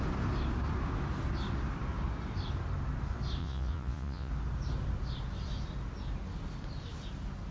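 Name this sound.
bird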